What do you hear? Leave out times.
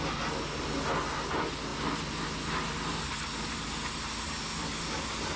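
Small electric pressure washer running: the motor's steady hum under the hiss of the high-pressure water jet spraying.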